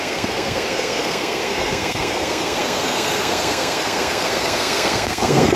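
Mountain creek cascades rushing over granite, a steady even roar of water. About five seconds in, wind gusts buffet the microphone with rough low rumbling.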